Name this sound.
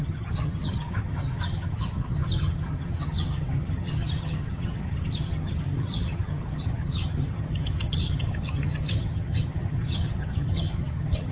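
birds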